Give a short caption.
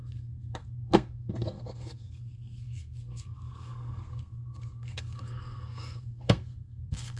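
Trading cards handled on a tabletop.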